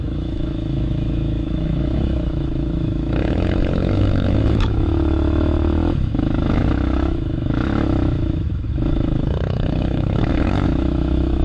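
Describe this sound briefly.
Dirt bike engine running at low trail speed with the throttle rising and easing, heard from on the bike, with clatter and a few sharp knocks as the bike bounces over rough dirt track.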